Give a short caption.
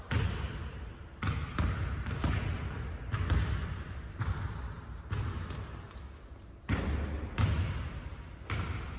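Basketballs bouncing on a hardwood gym floor: a string of irregularly spaced thuds, each echoing in the large hall.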